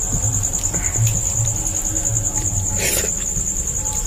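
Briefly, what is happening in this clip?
A steady, high-pitched chirring of crickets, with a few faint clicks and smacks of hand-eating from fingers scraping a plate.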